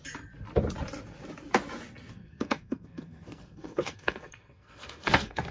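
Handling noise as a small rotary multi-tool is brought out and shown: irregular clicks, knocks and rustles, loudest near two seconds in and again near the end.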